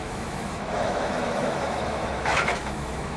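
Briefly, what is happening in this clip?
Cat 538 forestry machine running steadily under a steady low engine hum while its TreeKing processor head strokes back and forth.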